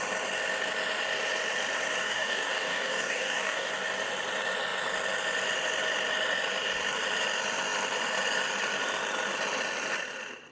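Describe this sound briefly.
Single-phase electric motor of a wheeled garden cultivator running steadily under load with a whine, its cutters digging a furrow in the soil.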